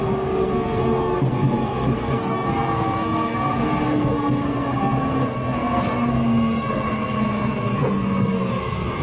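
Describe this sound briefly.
E501-series electric train heard inside the carriage, running with steady wheel-on-rail noise and occasional rail-joint clicks.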